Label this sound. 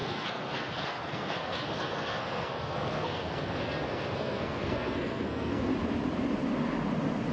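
jet airliner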